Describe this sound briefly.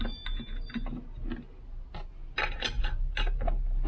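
Scattered light clicks and taps as a metal soft-plastic injection mold is handled and freshly molded plastic crawfish baits are taken out of it on a workbench.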